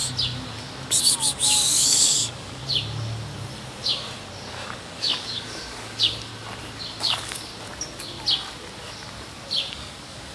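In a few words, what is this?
bird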